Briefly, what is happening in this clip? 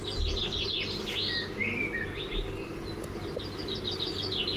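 Small songbirds chirping and singing in quick, overlapping trills of repeated high notes, over a low steady background rumble.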